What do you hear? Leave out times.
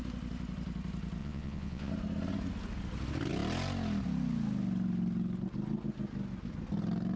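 ATV engine under heavy throttle while riding through deep mud and water.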